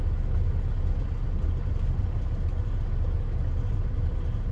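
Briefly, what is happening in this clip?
Kenworth T800 dump truck's diesel engine running, heard from inside the cab, its note rising and falling as the truck moves slowly through city traffic.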